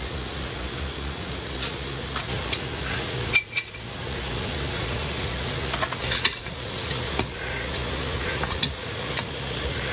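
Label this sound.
valve spring compressor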